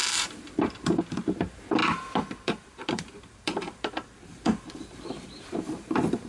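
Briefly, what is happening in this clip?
Irregular small clicks, taps and knocks of a screwdriver working the screws of a Tokyo Marui MP5 airsoft gun's metal gearbox shell and of the gearbox being handled on a desk.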